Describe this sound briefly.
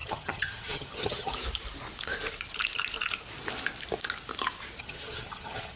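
Close-miked wet mouth sounds from licking and sucking on a hard rainbow candy cane: irregular smacks, slurps and small clicks that come thick and fast.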